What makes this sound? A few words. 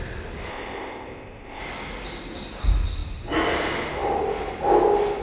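breathing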